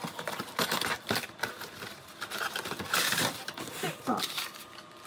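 Cardboard box of a Shimano Deore bicycle cassette being opened, with rustling and scattered light clicks as the box flaps and the metal cassette sprockets are handled.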